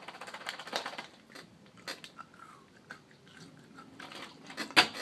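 Chewing gum close to the microphone: soft, irregular clicks and smacks of the mouth. Near the end there is a short, louder hissing burst.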